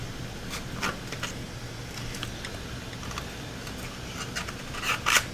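Cardstock being handled and slid into place on a craft mat: faint paper rustles and scrapes with a few brief clicks, the loudest just before the end.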